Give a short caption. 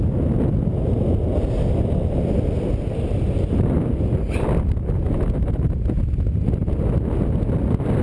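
Airflow buffeting a body-mounted camera's microphone during paraglider flight.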